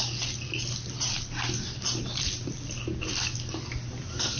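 A person quietly chewing spicy instant noodles: soft, wet mouth clicks and smacks, many in quick succession, over a faint steady low hum.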